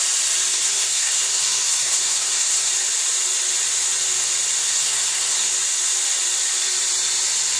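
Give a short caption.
Home-built belt grinder for sanding knife blades running steadily, its abrasive belt hissing over the wheels.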